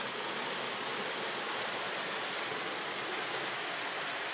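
Fast-flowing rainwater rushing and churning close by, a steady, even rush: runoff swollen by heavy rain.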